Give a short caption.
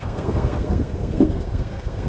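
Wind buffeting the microphone in a fluctuating low rumble, with a couple of faint knocks, while the Renault Master camper van drives over soft sand.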